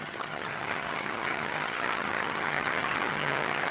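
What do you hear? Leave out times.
Concert-hall audience applauding.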